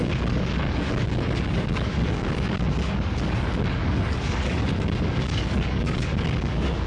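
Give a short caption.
Freight cars rolling past at close range: a steady low rumble of steel wheels on the rails, with scattered clicks and knocks.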